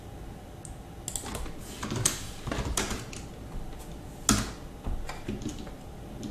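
Computer keyboard typing: sparse, irregular key clicks with a few louder clicks, as a number is entered.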